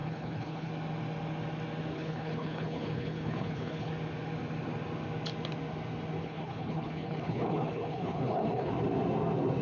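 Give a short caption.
A steady machine hum made of several fixed tones.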